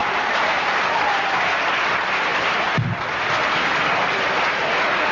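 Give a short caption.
Audience applauding steadily.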